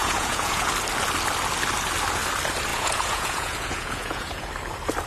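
Irrigation water pouring from pump pipes into a flooded rice paddy: a steady rush of splashing water that eases off slightly toward the end.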